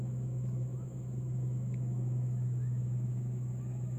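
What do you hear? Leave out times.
Steady low motor hum, with a few faint ticks.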